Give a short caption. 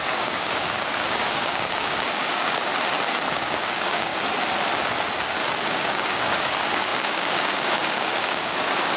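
Steady rain falling on standing floodwater, an even, unbroken hiss.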